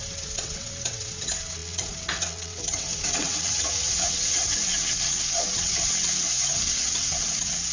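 Ground coconut paste and spice pastes sizzling in hot oil in a metal kadai while a metal spatula stirs and scrapes them, with scattered sharp clicks of metal on metal. This is the masala being sautéed; the sizzle grows louder about two and a half seconds in.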